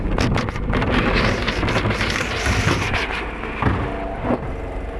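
Side-loader rubbish truck working beside the kerb: a broad rushing noise with clicks for the first three seconds or so, then a steady engine and hydraulic hum with a couple of clunks as the automated arm grips a wheelie bin and lifts it.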